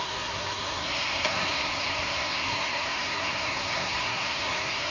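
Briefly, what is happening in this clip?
Ender 3 V2 3D printer running: a steady fan hiss with a thin steady tone.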